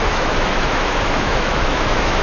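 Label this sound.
river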